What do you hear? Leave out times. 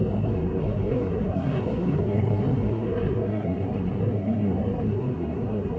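MAN NG 273 T4 articulated bus with an LPG engine running in a steady low drone, heard from inside the bus.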